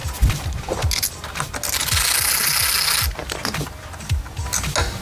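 Hand tool working a screw out of a metal cable-guide clamp on a motorcycle frame: scattered light metallic clicks and taps, with a denser, continuous stretch lasting about a second near the middle.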